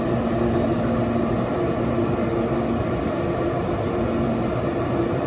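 RecTec Bullseye pellet grill running while it smokes, its fan giving a steady hum and rush.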